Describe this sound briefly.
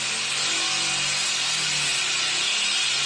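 Corded electric drill running free at full speed in two long bursts, each ending in a falling whine as the trigger is released and the motor winds down.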